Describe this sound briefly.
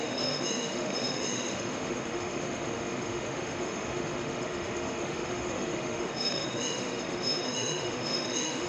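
Parcel train pulling out on the adjacent track and rolling past close by: a steady rumble of the moving cars.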